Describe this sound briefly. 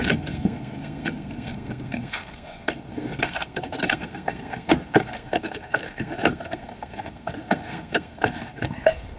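Screwdriver driving 1/4-inch self-tapping bolts into the steel bottom plate of a Lee Production lead-melting pot: a run of irregular metallic clicks as the tip and bolt turn against the metal.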